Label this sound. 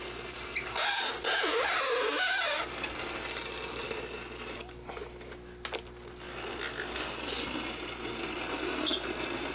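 hammer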